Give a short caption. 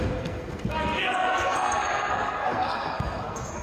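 Futsal players shouting and calling to each other, echoing in a large sports hall, with several sharp thuds of the ball being kicked and bouncing on the court.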